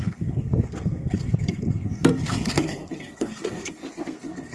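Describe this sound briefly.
Water splashing and knocking against the side of a small boat as a hooked paddlefish thrashes alongside.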